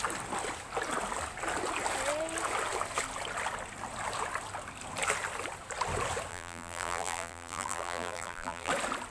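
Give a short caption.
Floodwater sloshing and splashing around legs wading through it, an uneven run of swishes that carries on throughout.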